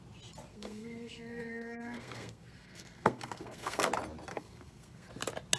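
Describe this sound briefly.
Handling of a cardboard Quaker Oats canister: rustles and knocks.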